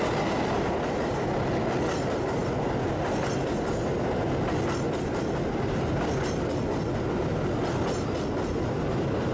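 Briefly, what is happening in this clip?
R188 subway train running at speed, heard from inside the car: a loud, steady rumble of wheels on rail with scattered clicks from rail joints.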